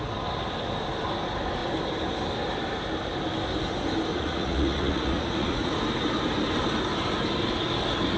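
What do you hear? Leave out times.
Steam locomotive 34046 'Braunton', a rebuilt Bulleid West Country class Pacific, rolling slowly past with its train, with a rumble of running gear and a steady high squeal.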